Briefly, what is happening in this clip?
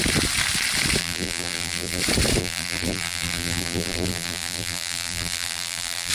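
Dry grass burning across a field, the flame front crackling and hissing steadily.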